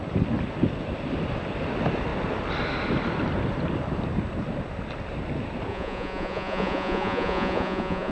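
Wind buffeting the microphone over small waves washing in the shallows, a steady rushing noise.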